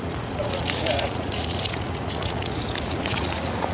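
Water poured from a small plastic tub over a rubber-banded tie-dye shirt bundle, rinsing out the loose dye and splashing onto the gravel below; the rushing, splashing sound starts just after the beginning and keeps going.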